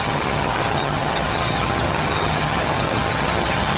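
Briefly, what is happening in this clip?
Large boxing-arena crowd cheering and shouting in a steady, dense wash of noise during the final exchanges of a bout, heard on an old 1960s television broadcast recording.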